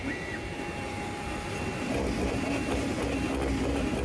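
Elegoo Neptune 4-series 3D printer running with a steady hum, and from about halfway in its nozzle scraping and knocking across the top of the print in irregular bursts. The dragging is the sign of the nozzle sitting too low, which the owner puts down to the nozzle height (Z offset).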